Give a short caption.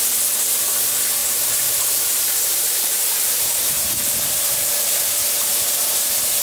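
Vegetable jet washer running: its water jets spray with a steady hiss over a steady electric hum from the machine.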